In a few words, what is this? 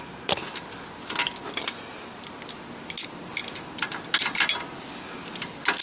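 ratchet wrench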